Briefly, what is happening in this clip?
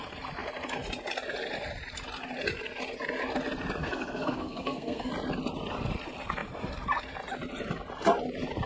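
Mountain bike ridden along a dirt trail, heard from a camera strapped to the rider: a steady rush of wind and tyre noise, with many small knocks and rattles over the bumps.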